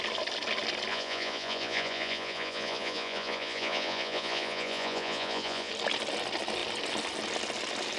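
Appam batter of ground rice and jaggery deep-frying in hot oil in a metal kadai. A dense, steady crackling sizzle starts suddenly just after the beginning as the batter goes into the oil.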